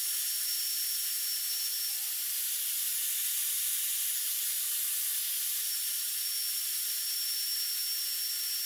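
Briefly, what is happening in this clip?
Portable band saw running and cutting 1x1 aluminum angle: a steady high hiss of the blade.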